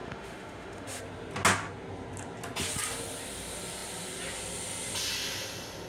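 Long Island Rail Road M7 railcar toilet flushing: a sharp clunk, then a few seconds of hissing as rinse water sprays into the bowl. The steady low rumble of the moving train runs underneath.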